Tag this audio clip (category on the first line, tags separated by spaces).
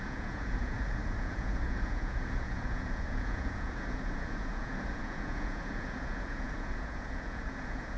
Soundscapes > Nature
artistic-intervention nature Dendrophone field-recording raspberry-pi soundscape weather-data data-to-sound modified-soundscape alice-holt-forest phenological-recording natural-soundscape sound-installation